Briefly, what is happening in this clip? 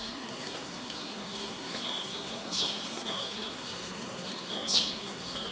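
Small birds chirping.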